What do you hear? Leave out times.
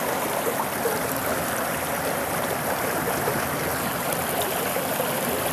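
Stream water running steadily in an even rushing murmur.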